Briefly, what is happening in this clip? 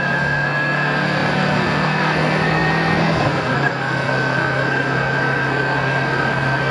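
Kawasaki Ninja 250R parallel-twin motorcycle engine running under way, heard from a bike-mounted action camera.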